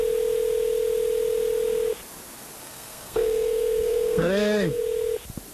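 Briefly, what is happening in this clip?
Telephone ringback tone heard over the line while an outgoing call rings unanswered.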